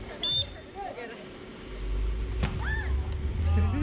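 People shouting and shrieking during a game of bubble football: a short high-pitched shriek about half a second in and more calls near three seconds, with one sharp knock in between, over a low rumble.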